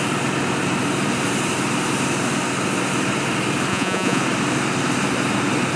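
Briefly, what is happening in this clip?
Claas Dominator 108 combine harvester running steadily under load while cutting oilseed rape. Its engine and threshing gear make a steady hum that grows slightly louder as the machine comes closer.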